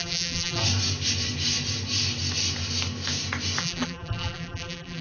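Electric random orbital sander running on wooden cutting boards, a rhythmic rasping of about five strokes a second that fades about two and a half seconds in. A few sharp clicks follow.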